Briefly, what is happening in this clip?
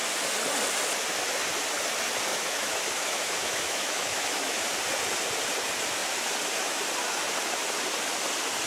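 Waterfall and a rushing river cascade: a steady, loud rush of falling water.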